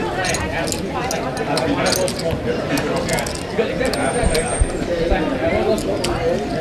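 Low background voices with frequent light clicks of poker chips being stacked and handled at the table.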